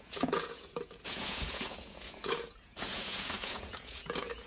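Styrofoam packing peanuts rustling in a cardboard box as a hand scoops them out, in irregular bursts with a brief lull about three seconds in.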